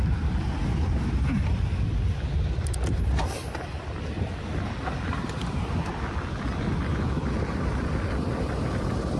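Freight train running past close by: a steady low rumble with a few sharp clicks, the low end easing off about three seconds in.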